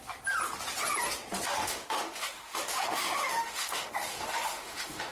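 Seven-week-old American bully puppies giving several short, high whines, with a few light clicks in between.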